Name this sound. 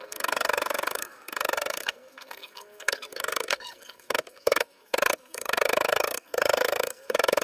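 hammer and chisel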